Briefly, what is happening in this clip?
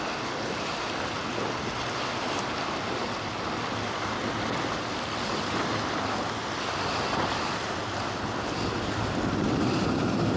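Surf and wind rushing on the microphone, with a motorboat running through the waves.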